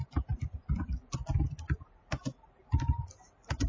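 Typing on a computer keyboard: quick, irregular runs of keystrokes with a short pause a little past the middle.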